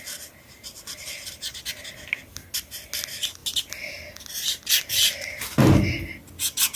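Marker pen scratching across sketchbook paper in short, quick strokes as details are inked in. There is a single loud thump about five and a half seconds in.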